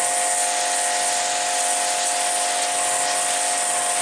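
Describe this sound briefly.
Electric pressure washer running with a steady motor-pump hum while its high-pressure jet hisses against wet concrete. The spray hiss rises and falls as the lance is swept across the floor.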